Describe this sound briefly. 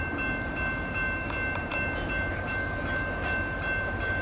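Railroad grade-crossing warning bell ringing steadily, the signal that a train is approaching the crossing.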